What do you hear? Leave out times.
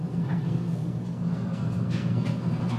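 A steady low machine hum, with scattered light clicks and knocks of things being handled.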